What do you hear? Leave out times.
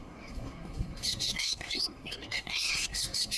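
Indian ringneck parakeet screeching in quick runs of shrill, arching calls. There are four bursts.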